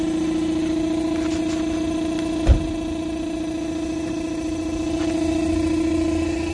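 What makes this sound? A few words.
air pump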